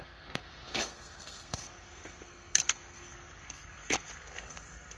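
Sharp plastic clicks and knocks, about eight of them at uneven spacing, as the dashboard trim and connectors of a Land Rover L322 are pried and pulled loose by hand. A steady low hum runs underneath.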